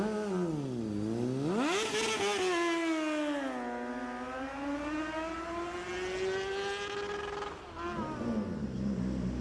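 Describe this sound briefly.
Inline-four sport-bike engines revving hard across several clips. A Honda CB 600F Hornet is blipped up and down in quick revs during a burnout.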